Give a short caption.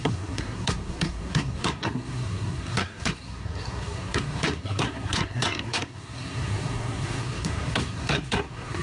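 Hammer driving nails through thin wooden planks into a timber frame.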